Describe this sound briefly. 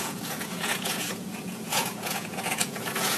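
Scissors snipping through paper in short, irregular cuts, working around the edges of a cut-out drawing, over a faint steady hum.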